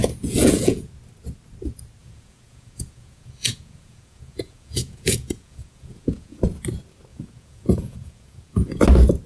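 Scattered clicks, taps and rustles of a small packaging box being handled and opened by hand, with a louder knock about nine seconds in.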